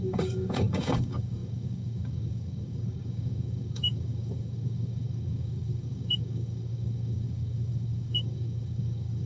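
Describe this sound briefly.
Car engine idling with a steady low hum inside the cabin.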